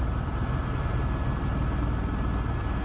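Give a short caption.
Tour helicopter in cruising flight, heard from inside the cockpit: a loud, steady deep rumble of engine and rotors, with a thin steady whine on top.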